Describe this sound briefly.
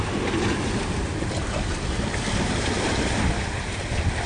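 Wind buffeting the microphone with a steady low rumble, over small waves washing onto a pebbly shore.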